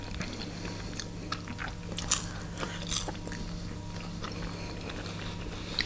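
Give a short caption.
Close-up eating sounds.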